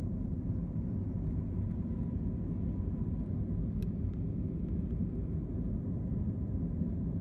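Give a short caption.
Jet airliner engines at takeoff and climb power, heard inside the passenger cabin: a steady low rumble with a faint steady high tone above it.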